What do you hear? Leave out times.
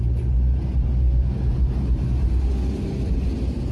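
Stainless-steel passenger train coaches rolling past at close range.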